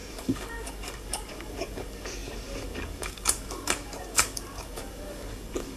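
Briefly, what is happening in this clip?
Irregular sharp clicks and taps of fingers mixing rice and curry on a steel plate, eating by hand.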